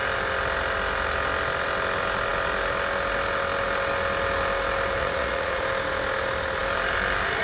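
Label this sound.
hum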